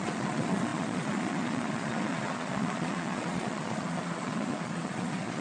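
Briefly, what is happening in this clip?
Steady running noise of a ride behind a miniature 7¼-inch gauge steam locomotive: the rumble and clatter of the wheels on the track.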